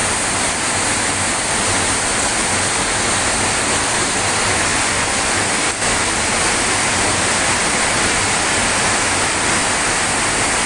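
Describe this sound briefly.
Heavy rain pouring steadily.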